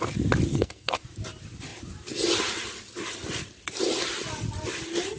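Sugar poured from a clay bowl onto dry-fried vermicelli in an aluminium pan, then a wooden spatula stirring and scraping the dry vermicelli and sugar against the pan, with scattered clicks and hissy rustling.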